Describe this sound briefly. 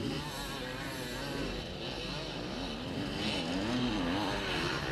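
Enduro dirt bike engine revving up and down in repeated bursts as the rider tries to get the stuck bike over a log in deep mud.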